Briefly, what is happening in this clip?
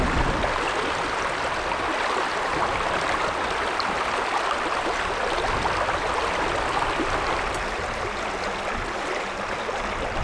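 Steady rush of a shallow, muddy river flowing over its bed.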